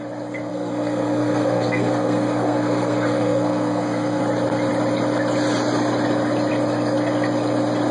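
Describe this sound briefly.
Aquarium pump running with a steady hum over the rush and faint ticking of moving water.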